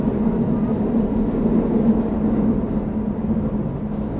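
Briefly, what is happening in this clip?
Running sound inside a motor car of a Shinkeisei Series 8900 electric train with Mitsubishi IGBT-VVVF traction control, on the move between stations.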